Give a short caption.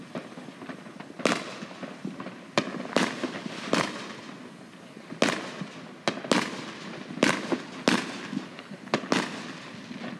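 Fireworks going off.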